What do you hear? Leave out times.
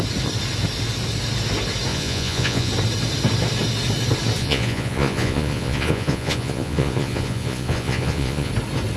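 A metre-gauge heritage train hauled by a Haine-Saint-Pierre steam locomotive running along the line, heard from the front of the train: a steady rumble of wheels on rail with a few faint clicks over the track.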